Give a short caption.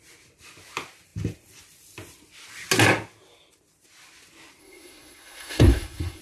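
Hands working yeast donut dough on a laminate worktop: a few scattered knocks.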